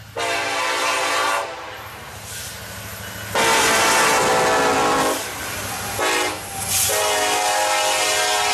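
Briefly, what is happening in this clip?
Diesel freight locomotive's air horn sounding two long blasts, a short one and a long one, the standard grade-crossing warning.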